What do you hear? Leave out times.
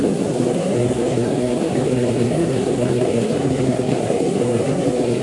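Heavy industrial plant machinery in a CO2 plant running loud and steady, with a low hum under it.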